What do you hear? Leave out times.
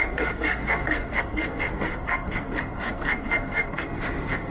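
Steel AR-15 barrel nut being spun by hand on and off the upper receiver's threads to work anti-seize into them.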